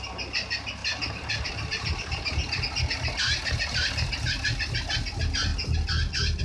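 Saviem S53 coach's engine idling: a low, even throb with a rapid ticking clatter above it.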